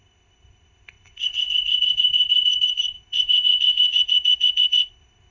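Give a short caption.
Key finder receiver tag beeping its locator alarm.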